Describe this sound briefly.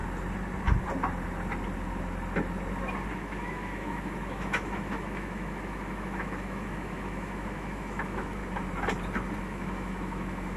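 JCB backhoe loader's diesel engine running steadily while the backhoe works, with a few sharp metallic knocks as the bucket strikes the sluice gate.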